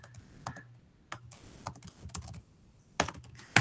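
Typing on a computer keyboard: a run of irregular key clicks as a short terminal command is typed, with two louder keystrokes near the end.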